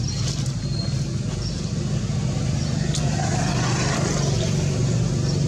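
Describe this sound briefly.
A steady, loud low drone like an engine running.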